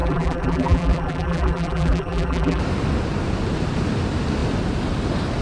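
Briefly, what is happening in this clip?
Rough sea surf breaking and washing over shoreline rocks: a steady rush of churning white water.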